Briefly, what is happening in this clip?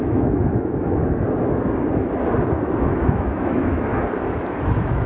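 Jet airliner engines running loud as a twin-engine jet flies low overhead, with wind buffeting the microphone.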